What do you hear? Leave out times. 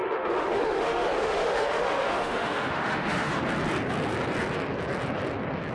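Roar of an F-15E Strike Eagle's twin jet engines on a low-level pass, with a ragged crackle on top.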